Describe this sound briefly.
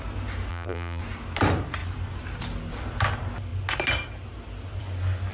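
Glass and plastic bottles clinking and knocking as they are set down and shifted on a granite worktop and a plastic turntable organizer. Scattered taps and clinks come through the whole stretch over a low rumble.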